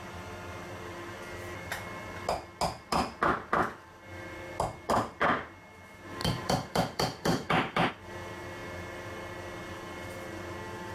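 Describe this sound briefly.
Three quick runs of sharp knocks.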